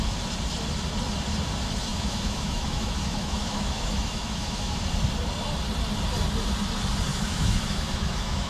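Steady hiss of steam from an LMS tank steam locomotive standing at rest, over a low rumble.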